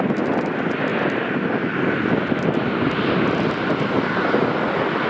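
A car approaching along the road toward the level crossing: a steady rushing of tyres and engine.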